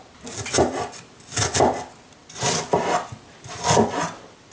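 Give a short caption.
A Chinese-style cleaver slicing through a raw onion onto a bamboo cutting board.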